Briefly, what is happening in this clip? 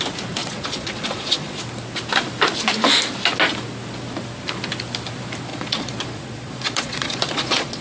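A ferret scrambling over loose sheets of paper: scattered rustles and crinkles of paper with light taps and clicks.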